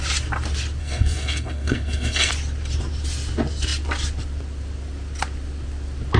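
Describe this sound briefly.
Cardboard being worked by hand, with scattered light scrapes and clicks.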